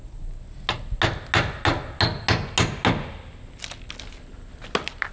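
A row of sharp clicks, about three a second, as a hand tool works the steel window trim; eight in the first half, then three more near the end.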